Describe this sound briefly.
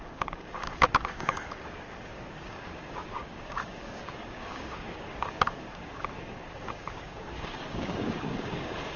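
Steady rush of wind and sea surf washing against rocks on an action camera's microphone, broken by a few sharp knocks.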